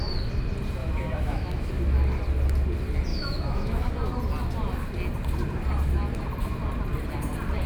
BiHu Park, Taipei City - in the Park
Elderly voice chat, Birdsong, Frogs sound, Aircraft flying through
Neihu District, Taipei City, Taiwan, 4 May 2014, 11:30